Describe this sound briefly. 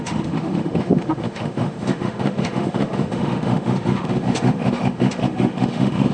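1951 International truck's engine, fitted with a 3/4 race cam, running with an uneven, pulsing beat. A few sharp clicks come over it.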